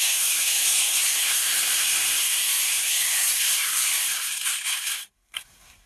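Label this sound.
angle grinder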